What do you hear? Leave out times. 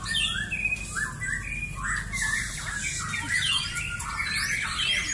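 Several caged white-rumped shamas (murai batu) singing against one another at once: a dense, unbroken stream of quick, overlapping whistles and chattering phrases.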